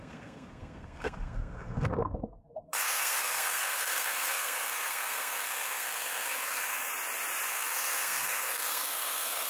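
Water sloshing and splashing as an Asian elephant moves through a pool, with a few sharp splashes. About two and a half seconds in it cuts suddenly to the steady hiss of a strong water jet spraying over an elephant lying in mud.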